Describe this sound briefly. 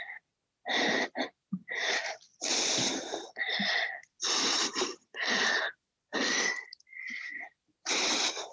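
A person breathing hard from exertion while holding a plank with leg lifts.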